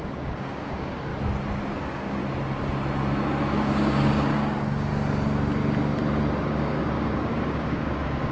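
A motor vehicle passing on a nearby road: engine hum and tyre noise that swell to a peak about four seconds in, then ease off.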